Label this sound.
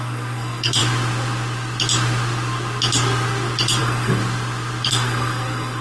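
computer mouse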